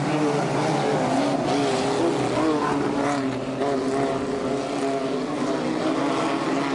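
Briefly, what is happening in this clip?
Several Heritage F2 stock cars with Ford side-valve engines racing together, their engines revving up and down in pitch as they come past and away through the corners.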